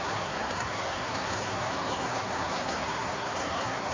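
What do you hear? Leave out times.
Steady rain falling, an even hiss with scattered sharp ticks of single drops striking hard surfaces.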